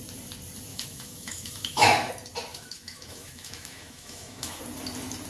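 Cumin seeds and garlic frying in hot oil in a kadai: a steady sizzle with many small crackles and pops, and one loud, short spit of sizzle about one and a half seconds in.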